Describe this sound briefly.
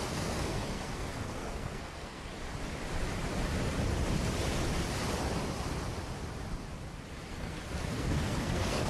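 Sea surf washing in over the shallows.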